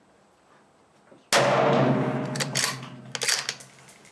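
A single rifle shot from a Ruger American Ranch bolt-action rifle firing igman 7.62x39 ammunition, about one and a half seconds in, loud and sharp with a ringing echo that dies away over about a second. It is followed by a few sharp metallic clicks as the bolt is worked.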